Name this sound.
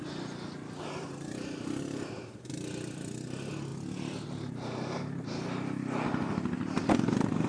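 ATV engine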